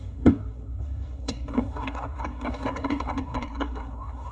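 A metal knife stirring pink colorant into liquid soft-bait plastic in a glass measuring cup, scraping and clinking against the glass in a quick, uneven rhythm, after a single sharp knock about half a second in.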